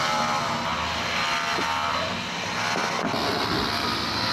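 Steady engine-like background noise that swells and fades about two seconds in, with a few light clicks.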